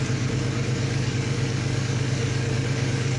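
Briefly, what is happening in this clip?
Chevy Celebrity's 2.8-litre multi-port fuel-injected V6 idling steadily, with an even low pulse and no revving, while its newly fitted power steering pump draws down fresh fluid.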